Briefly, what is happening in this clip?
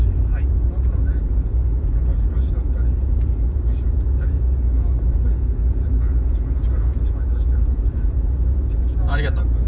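Steady low rumble inside a car's cabin, with faint voices from the broadcast playing on the dashboard TV unit.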